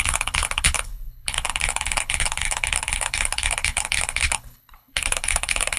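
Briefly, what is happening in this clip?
Typing on a Skyloong GK87 Pro mechanical keyboard with Gateron G-Pro Brown tactile switches and MDA-profile PBT pudding keycaps.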